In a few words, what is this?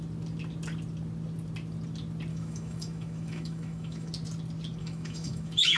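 budgie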